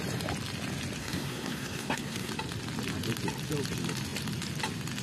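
Food sizzling steadily in a hot frying pan as cooked rice is tipped in over frying cubes, with a few light taps and scrapes of a wooden spatula.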